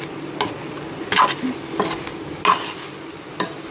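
A metal spoon stirring chicken, onions and tomatoes in an aluminium pressure-cooker pan, scraping and knocking against the pan about six times, the loudest about one and a half seconds in. A faint steady sizzle of the frying masala runs underneath.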